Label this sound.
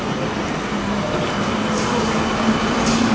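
trolleybus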